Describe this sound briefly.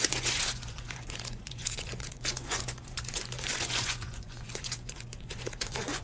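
Trading-card box packaging and foil pack wrappers being torn open and crinkled by hand, a series of short rustling, tearing bursts as packs are ripped and cards pulled out.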